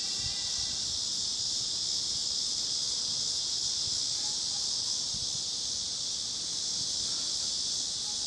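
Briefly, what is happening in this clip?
Goats bleating a few separate times.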